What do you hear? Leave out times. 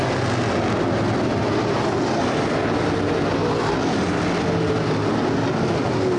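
A field of street stock race cars running at speed on a dirt oval, many engines sounding at once. Their pitch rises and falls as cars pass and move around the track.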